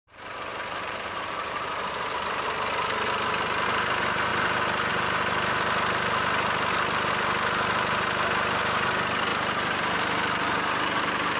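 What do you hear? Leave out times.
Nissan Navara D40's 2.5-litre four-cylinder turbo-diesel idling steadily, heard close to the open engine bay.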